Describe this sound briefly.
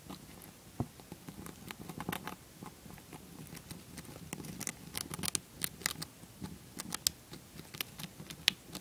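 Dwarf hamster gnawing a shelled peanut: small sharp crunches and clicks in irregular clusters, with a quieter pause between.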